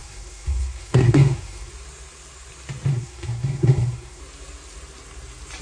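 Onions and spices frying in a Tefal CY505E40 multicooker's inner pot with a faint steady sizzle, broken by a few dull knocks, the loudest about a second in and more around three to four seconds in.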